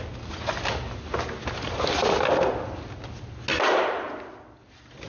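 Plastic off-road recovery boards being pulled out of a nylon carry bag: fabric rustling and plastic scraping, then a sharp clack about two-thirds of the way through as a board is laid down on the concrete floor.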